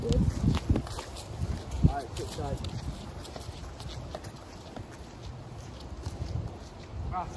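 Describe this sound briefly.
Wind buffeting the microphone as a steady low rumble, with faint distant voices and scattered clicks.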